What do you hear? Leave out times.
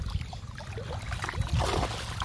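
Shallow muddy water splashing and sloshing as a large fish is grabbed and lifted out by hand, with irregular splashes throughout.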